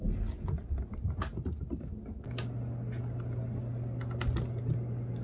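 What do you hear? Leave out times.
Cats walking on a hardwood floor, their claws clicking and tapping.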